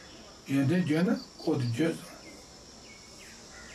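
Crickets chirping steadily in the background, with a man's voice speaking two short phrases in the first half.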